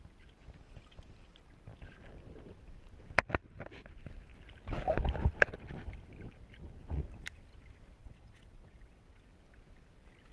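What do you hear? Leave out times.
Water and gravel heard from underwater on a stony riverbed: irregular sharp clicks over a low rumble.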